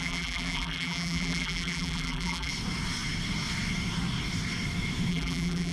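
An F-16's single jet engine running on the ground: a steady high-pitched turbine whine over a low rumble.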